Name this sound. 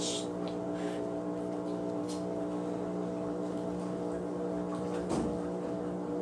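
washing machine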